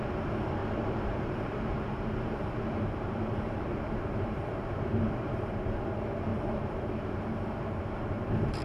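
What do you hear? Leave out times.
Steady tyre-and-wind road noise heard inside an Audi A8's cabin at high highway speed, with three brief thumps spread through it.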